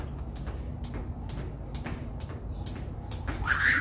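A jump rope slapping a concrete floor in a steady rhythm, about two sharp slaps a second, as someone skips. A louder, rougher burst comes near the end as the jumping speeds up for a triple-under attempt.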